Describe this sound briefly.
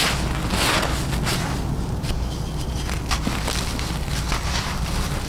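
Dry charcoal-and-sand block crushed and crumbled in the hands.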